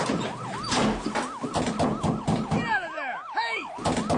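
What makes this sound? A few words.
siren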